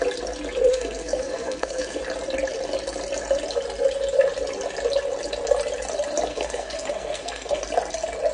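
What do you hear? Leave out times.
Water poured in a thin stream from a plastic bottle into a glass jug, the splashing rising steadily in pitch as the jug fills.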